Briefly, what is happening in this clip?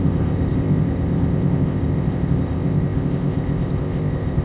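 Jet airliner cabin noise in flight: a steady low rumble of engines and airflow, with a faint steady high whine above it.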